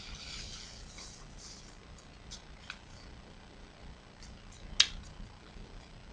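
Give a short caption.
A square of origami paper being handled and folded by hand: faint rustling and crinkling as the sheet is shifted and creased.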